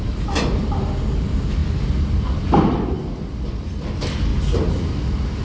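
Coach bus engine running with a steady low rumble as the bus rolls off the ferry, with a few short sharper sounds over it.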